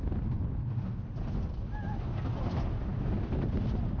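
Wind rushing over the microphone and the rumble of the Wildfire wooden roller coaster's train running on its track at speed. A short high tone sounds about two seconds in.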